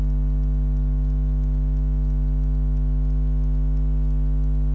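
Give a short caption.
Hotpoint Aquarius WMA46P washing machine paused with its drum at rest during the soak and main-wash stage, giving off only a steady, unchanging low electrical hum.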